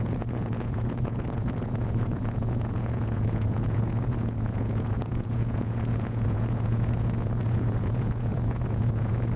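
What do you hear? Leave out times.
Blade 350 QX quadcopter's four brushless motors and propellers humming steadily, heard from the GoPro mounted on the drone, with rushing propeller air on the microphone.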